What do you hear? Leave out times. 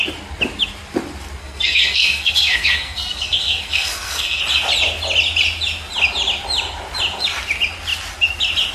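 Young chicks and ducklings peeping.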